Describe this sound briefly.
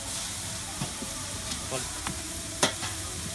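Scrambled egg mixture sizzling in oil on a large flat black metal pan, stirred and scraped by a long metal spatula. Sharp clacks of the spatula on the pan come through the steady sizzle.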